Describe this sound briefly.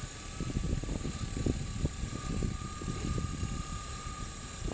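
Strong wind buffeting the microphone in gusts.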